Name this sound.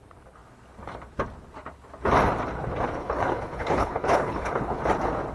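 gravel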